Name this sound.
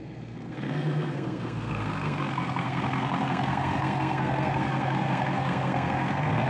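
car engine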